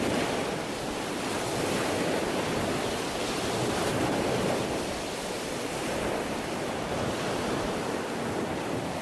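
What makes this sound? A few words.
ocean waves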